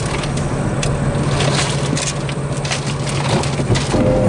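Inside a vehicle driving on a dirt road through a thunderstorm: a steady low rumble of engine and road noise, overlaid by dense, irregular crackling and ticking.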